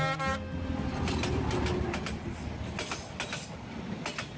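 Train running on the rails, its wheels clicking over rail joints in irregular pairs over a steady rumble. A horn tone cuts off about half a second in.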